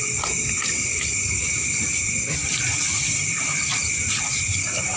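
Steady high chirring of insects, with a low rumble underneath and a few sharp clicks in the first second or so.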